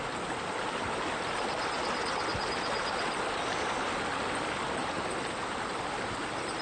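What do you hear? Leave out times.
Night-time ambience.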